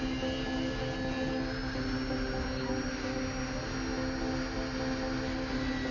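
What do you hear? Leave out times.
Electric angle grinder with a thin cutting disc running at speed and cutting a slot into a hollow aluminium door-frame profile: a steady motor whine with a high, even cutting tone.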